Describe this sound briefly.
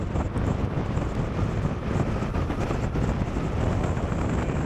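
Touring motorcycle riding along a city street: steady engine and road noise with wind rushing over the microphone.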